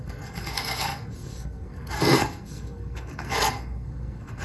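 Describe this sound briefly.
Needle-tip fine-liner applicator scratching across a painted board as lines of acrylic are drawn.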